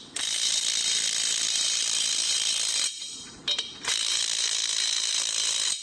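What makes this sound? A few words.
impact wrench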